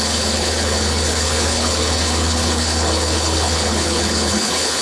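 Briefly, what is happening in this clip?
A low, steady drone over a constant rushing hiss.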